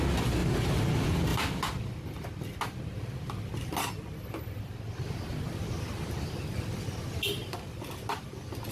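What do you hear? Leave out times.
A metal scraper clinking and tapping against a steel tray and utensils while sticky rice dough is cut and portioned: about a dozen sharp, irregularly spaced clicks.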